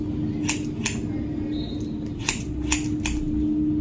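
Hair-cutting scissors snipping through hair: five crisp snips, two in the first second or so and three close together in the second half.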